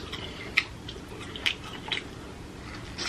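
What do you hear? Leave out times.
Close-up eating sounds of a saucy seafood boil eaten by hand: scattered wet smacks, clicks and sucking noises from lips, fingers and food.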